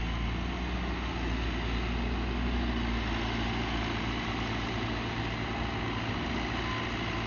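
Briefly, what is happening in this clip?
Caterpillar 312 hydraulic excavator's diesel engine running steadily as it digs earth and swings to load a dump truck.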